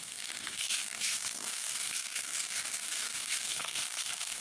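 Sticks of Japanese yam sizzling in melted butter in a frying pan over a wood campfire: a steady frying hiss full of small pops and crackles while the pan is shaken.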